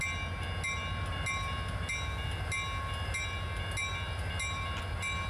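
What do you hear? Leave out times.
EMD SD40-2 diesel locomotive leading a freight train past at low speed.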